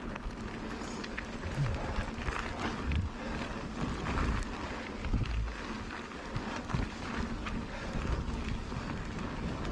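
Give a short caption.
Wind buffeting the camera microphone while a Trek Fuel EX 8 full-suspension mountain bike rolls along dirt singletrack, with tyre noise on the dirt and frequent rattles and knocks from the bike over bumps.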